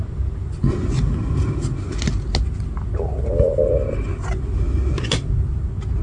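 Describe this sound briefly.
Match Attax trading cards being flipped through by hand.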